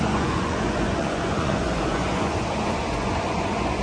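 Steady background noise: an even rush with a faint low hum underneath, with no distinct knocks or clicks.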